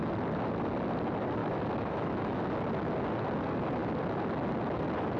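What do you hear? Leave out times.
Zlin Z-326 Trener Master's six-cylinder Walter Minor engine running steadily in cruise flight, mixed with heavy wind noise rushing over an outside-mounted camera microphone.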